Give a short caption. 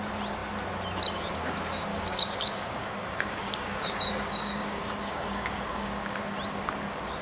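Small birds chirping with short, scattered calls over a faint outdoor background, with a steady low hum and a thin steady high whine.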